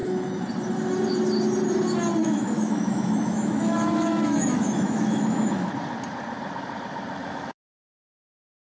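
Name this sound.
train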